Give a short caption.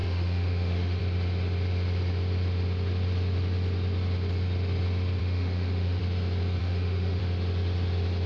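Minibus engine and road noise heard from inside the cabin while cruising on a highway: a steady low drone.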